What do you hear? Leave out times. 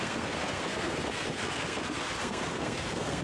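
Wind buffeting the microphone over the rush and splash of a Weta trimaran's hull and float slicing through choppy water at speed.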